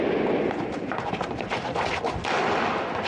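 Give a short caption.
Heavy gunfire from several guns in a shootout, many shots overlapping in quick succession.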